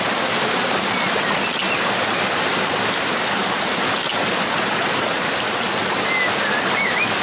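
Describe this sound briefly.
Steady rushing of flowing water with a few faint bird chirps.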